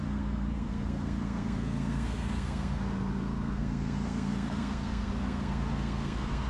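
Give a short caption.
Street traffic: a steady, low engine hum from a nearby vehicle, with other cars passing.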